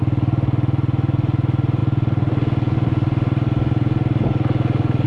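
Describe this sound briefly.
Motorcycle engine running loud and steady at an even pitch, holding one speed with no revving.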